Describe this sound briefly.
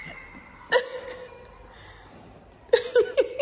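A person laughing.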